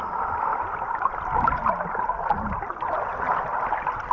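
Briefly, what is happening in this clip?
Muffled underwater sound picked up by an action camera in its waterproof housing: a steady rushing hiss of moving water, with scattered low knocks and bumps.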